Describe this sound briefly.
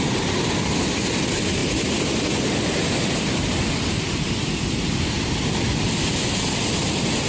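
Ocean surf breaking and washing up a sandy beach.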